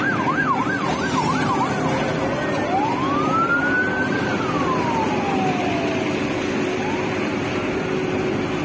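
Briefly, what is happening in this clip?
Engines of an asphalt paver and the dump truck tipping hot-mix into its hopper run steadily.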